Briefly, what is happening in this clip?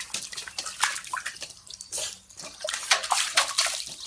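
Puppies playing, giving short dog vocal sounds, with water splashing and scuffling as they paw at a metal water bowl on wet concrete.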